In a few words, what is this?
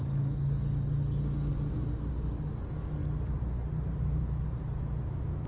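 engine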